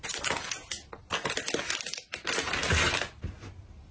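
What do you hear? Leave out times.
Close-up handling sounds of plastic bottles and household packaging: scattered clicks and knocks of bottles and caps.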